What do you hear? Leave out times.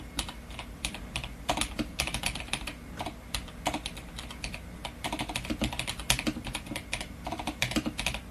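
Typing on a Womier K87 mechanical keyboard fitted with lubed Gateron Brown tactile switches and PBT cherry-profile keycaps.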